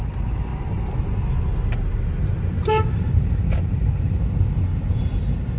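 Steady low road and engine rumble heard inside a moving Hyundai car in traffic, with a short vehicle horn toot about three seconds in.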